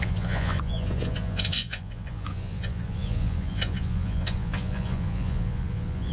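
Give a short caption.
Bolts, nuts and other small metal parts clinking and scraping as they are handled.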